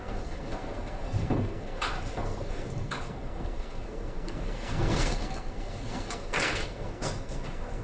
Oxford Brookes University, Gypsy Lane, Oxford - Brookes Library Study Space
Short 10-minute meditation in the study area of Brookes library. (Spaced pair of Sennheiser 8020s with SD MixPre6)